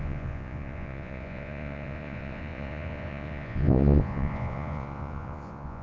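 A steady low outdoor hum, like traffic or a running engine nearby. About three and a half seconds in, a brief louder rumble of the phone being handled as it is turned down to the ground.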